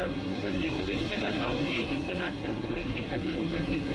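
A woman talking, with a steady low mechanical hum beneath her voice.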